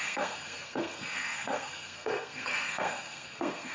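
Vacuum oil extractor's suction tube slurping the last of the oil out of a lawn mower engine's sump, air and oil drawn up in short gulps about every two-thirds of a second over a steady hiss.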